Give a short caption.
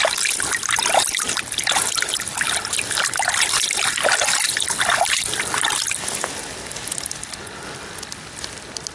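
Irregular splashing and sloshing of shallow water as a barbel is lowered back into the river and held at the bank.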